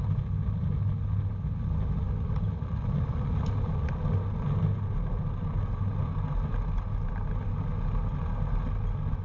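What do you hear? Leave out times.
Steady low wind rumble and road noise on a camera mounted on a moving bicycle, muffled and dull in the highs.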